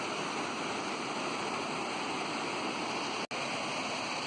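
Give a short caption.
Waterfall pouring over rock into a pool.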